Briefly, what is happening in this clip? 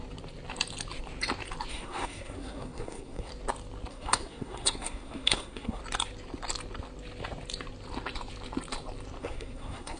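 Close-miked mouth sounds of a person eating boiled dumplings: biting and wet chewing, with frequent small sharp clicks and smacks.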